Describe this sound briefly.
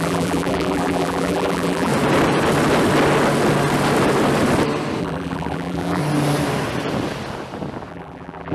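E-2 Hawkeye's twin turboprops at full power during its catapult launch: a loud propeller drone with a steady low hum.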